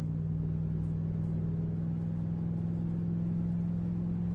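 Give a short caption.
2004 Chevrolet Avalanche Z71's V8 with a K&N cold air intake, accelerating hard from inside the cab.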